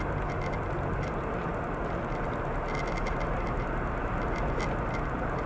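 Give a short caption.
Steady road and engine noise of a moving vehicle.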